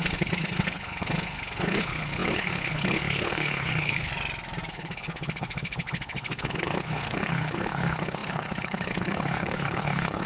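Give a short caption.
A stock 125 cc motorcycle engine running on a newly fitted SWR 28mm flatslide carburetor. It runs unevenly, its pitch rising and falling with the throttle, with a rough note the owner likens to a Kubota diesel and sets out to cure by moving the carburetor needle clip.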